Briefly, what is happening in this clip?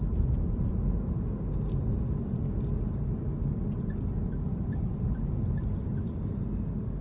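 Steady low rumble of a car's engine and tyres heard from inside the cabin while driving.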